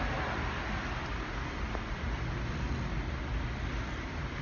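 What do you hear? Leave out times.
Tabby cat purring steadily, close up to the microphone: a continuous low rumble.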